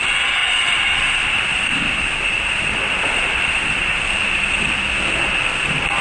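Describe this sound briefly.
Steady workshop machine noise.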